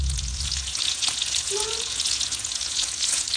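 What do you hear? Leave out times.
Bacon frying in a cast-iron skillet.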